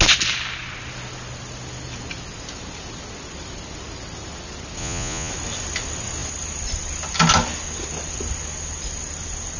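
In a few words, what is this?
rifle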